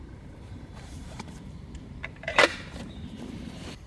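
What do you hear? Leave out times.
Split dry sticks and a bundle of wood shavings being handled and laid onto a fire lay.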